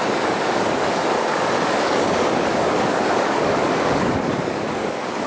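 Surf on a sandy beach: a steady, even wash of breaking waves, with wind buffeting the microphone.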